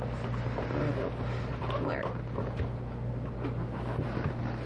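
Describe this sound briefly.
Cardboard beer carton being handled and slid over a cat.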